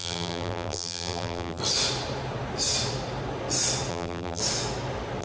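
A man's short, hissing exhalations, about seven of them just over one a second, in rhythm with fast penguin heel-touch ab reps, over a steady low hum.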